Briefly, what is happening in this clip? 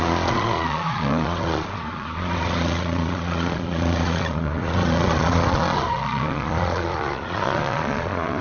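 Cars doing donuts and slides, with engines revving up and down over and over and tyres squealing and skidding.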